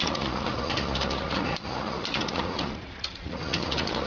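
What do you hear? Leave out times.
Book stitching machine running, a steady mechanical clatter full of sharp ticks.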